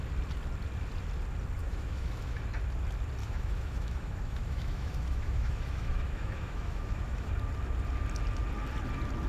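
Boeing 777-200 airliner taking off at full thrust, heard from a distance as a steady low rumble. Near the end a faint engine whine comes in and the level begins to rise as the climbing jet draws closer.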